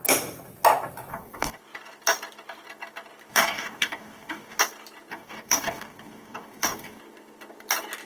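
Hand cable cutters snipping through blue Cat6 Ethernet cables one after another, a sharp snip roughly every second, about ten in all.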